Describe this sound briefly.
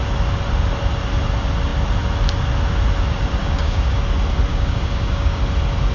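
Steady room noise: a low rumble with a faint steady hum.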